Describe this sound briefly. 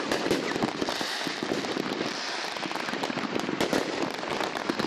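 A large fireworks display: a dense, continuous barrage of many overlapping bangs and bursts, loud and without let-up.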